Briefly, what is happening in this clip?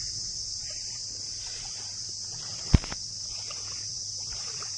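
Steady high-pitched chirring of insects.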